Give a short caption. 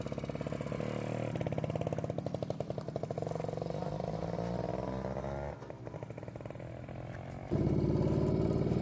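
Small underbone motorcycle engine running as the bike rides along.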